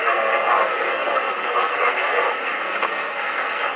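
Sharp CB-2460 CB radio's speaker hissing with steady AM receiver static on an open channel, with the squelch turned down.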